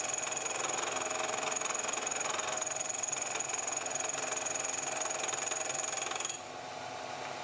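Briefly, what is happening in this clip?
Vertical milling machine running, its spinning cutter taking a shallow cut across the crown of a hypereutectic aluminium piston as the table feeds it through, reducing the piston's compression height.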